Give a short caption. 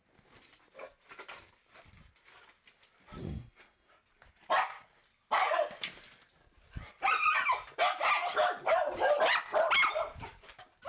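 A dog barking repeatedly.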